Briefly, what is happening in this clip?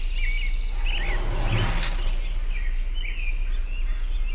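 Background ambience of small birds chirping continuously over a steady low hum.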